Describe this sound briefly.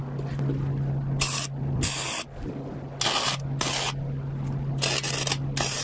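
Arc welder tacking small steel brace brackets in place.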